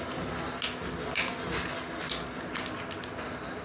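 Slime being stirred in a clear plastic bowl: a handful of sharp, irregularly spaced clicks as the stirrer knocks against the bowl, in a glue-based slime mixture.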